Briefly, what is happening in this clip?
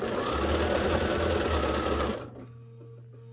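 Bernina electric sewing machine stitching lace onto padded quilted fabric.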